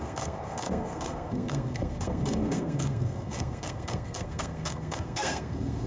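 Chef's knife chopping green beans on a wooden cutting board: a quick, even run of knife strikes, about four a second, with one louder knock near the end.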